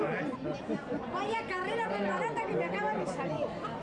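Several people talking over one another in lively chatter, in a large, reverberant room.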